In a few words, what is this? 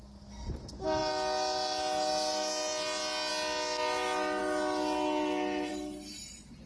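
train horn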